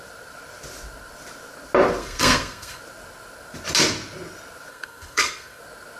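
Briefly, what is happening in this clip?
A series of kitchen knocks and clatters as a metal baking tray is handled and set down on a wooden worktop, with scraping and clinks of metal tongs picking up croquettes from it. About eight separate sharp knocks.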